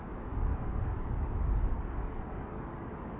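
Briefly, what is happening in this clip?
Road traffic crossing Gwangjin Bridge.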